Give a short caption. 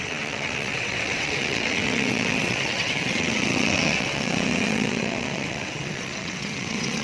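Traffic passing on the highway.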